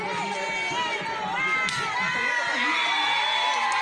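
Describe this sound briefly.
A large crowd of spectators shouting and cheering, many high-pitched voices overlapping, with children's voices among them.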